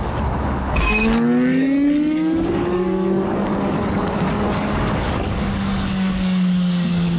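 Motorcycle engine heard from the rider's seat, pulling up in pitch for about two seconds as the bike accelerates, then holding a steady cruise note that slowly drops, with wind rush. A short burst of noise about half a second in marks the cut to this ride.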